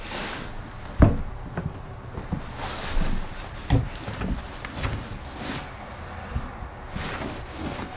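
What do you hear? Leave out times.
Knocks, bumps and rubbing on a wooden plank floor as a person crawls on hands and knees wiping it with a cloth, with the rustle of heavy motorcycle trousers.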